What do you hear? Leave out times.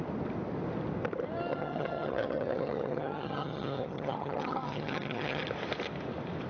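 Steady wash of sea water and surf noise, with wind rumbling on the microphone.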